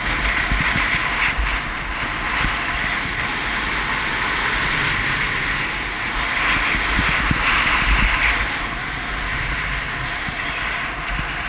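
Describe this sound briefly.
Wind buffeting a GoPro's microphone mixed with the hiss and scrape of edges carving packed snow on a fast downhill run, swelling and easing with each turn, with a steady low rumble and occasional thumps from bumps.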